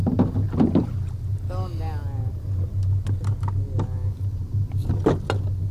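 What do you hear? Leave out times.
Boat motor running steadily at low speed.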